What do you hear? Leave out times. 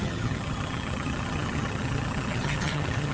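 Homemade 4x4 tractor's engine running steadily while its front loader digs into a pile of soil, with a few sharp clanks and a faint whine that rises and falls several times.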